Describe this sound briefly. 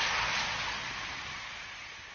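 East Midlands Trains Class 222 Meridian diesel multiple unit passing at speed.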